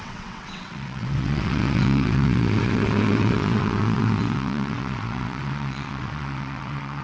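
A road vehicle's engine hum with tyre noise, swelling about half a second in, loudest for a couple of seconds, then slowly fading as it passes.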